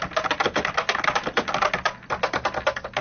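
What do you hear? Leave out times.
Fast touch-typing on a 1991 Chicony 5182 keyboard with clicky MX-compatible Futaba switches in a plate mount and thin ABS keycaps.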